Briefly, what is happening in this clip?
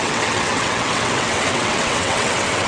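Heavy rain pouring down steadily as a dense, even hiss.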